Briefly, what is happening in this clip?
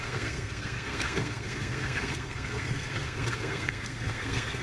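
Dishwasher running its wash cycle, heard from inside the tub: a steady low hum from the circulation pump under the constant hiss and splashing of water jets from the spray arm striking the racks, dishes and steel walls.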